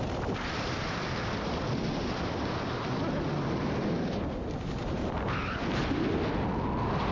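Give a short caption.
Wind buffeting the microphone of an action camera held out on a selfie stick during tandem paragliding maneuvers: a loud, steady rushing noise.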